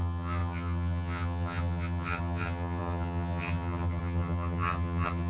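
American Bully dog panting, about three breaths a second. A low rumble runs through the first two seconds.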